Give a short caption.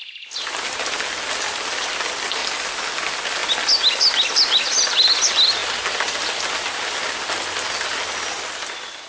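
Steady patter of rain.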